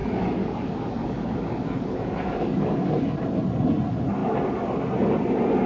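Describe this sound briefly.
Steady jet aircraft noise from an F-111's twin turbofan engines, a rumble that swells and eases a little.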